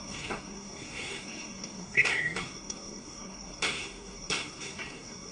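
Scattered light knocks and clatter of someone handling things in a workshop, with one short squeak about one and a half seconds in, over a steady faint high-pitched whine.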